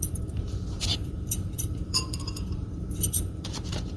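Spoons clinking and tapping against the rim and side of a glass beaker as a plastic spoon and a wooden stick are set into it beside a metal spoon: a scatter of light, irregular clicks, the loudest a pair about three seconds in.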